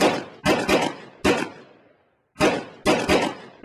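Gunshots: eight sharp bangs in two groups of four, each trailing off with a short echo.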